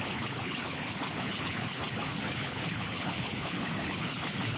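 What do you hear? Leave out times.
Freight train wagons rolling past close by: a steady rolling rumble with a fast, even clickety-clack of wheels over the rail joints.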